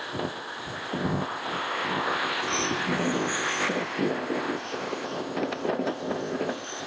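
The diesel engine of the KiHa 2004 railcar running, with wind buffeting the microphone. It grows louder about half a second in and keeps surging unevenly.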